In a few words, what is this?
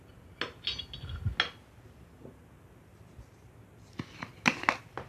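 metal lid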